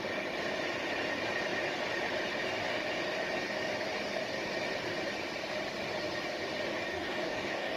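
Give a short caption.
Steady running noise of an intercity passenger train at speed, heard from inside the rear coach: an even rumble and hiss of wheels on the rails, with no rhythmic clicking of rail joints.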